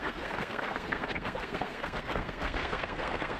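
A runner's footsteps and the rustle and jostle of clothing and gear, close on a head-mounted camera, as a steady dense crackling noise.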